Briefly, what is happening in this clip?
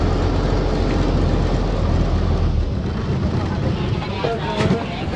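Ferry engine droning steadily in the passenger cabin, a low even hum under background voices.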